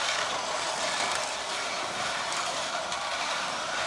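Carrera slot cars running on a plastic track: a steady high whirring of their small electric motors and wheels in the track lanes.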